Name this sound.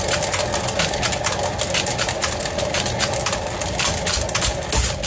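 turntable spinner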